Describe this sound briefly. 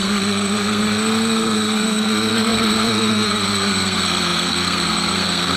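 A motor running without a break, its steady pitched drone slowly rising and falling in speed.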